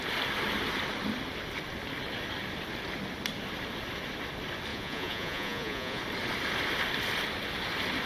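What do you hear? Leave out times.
Small waves washing onto a stony shore.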